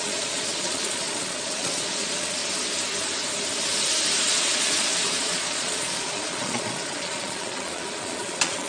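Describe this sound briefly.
Steady machine hum throughout.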